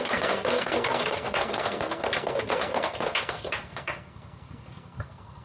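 A small group applauding, with a little laughter at the start; the clapping lasts about four and a half seconds, then dies away.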